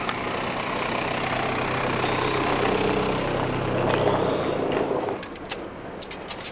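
A car passing on a snowy road, its engine hum and tyre hiss building up and then fading away about five seconds in. After that, a few light clicks.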